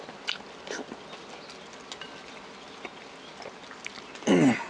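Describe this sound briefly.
Eating sounds close to the microphone: soft chewing and small clicks of a spoon on a bowl.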